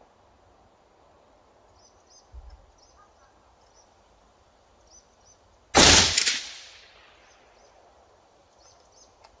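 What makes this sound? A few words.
rifle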